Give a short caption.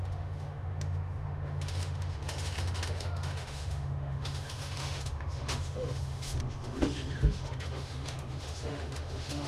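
Indistinct talk of spectators over a low steady rumble.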